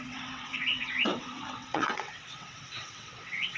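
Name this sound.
spoon stirring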